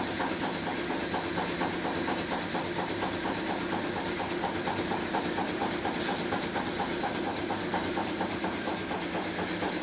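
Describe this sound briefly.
A few knocks.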